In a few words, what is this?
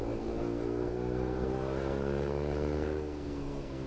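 motorcycle engine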